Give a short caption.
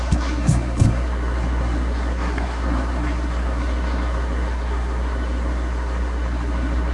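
Steady electrical mains hum from a live microphone and sound system.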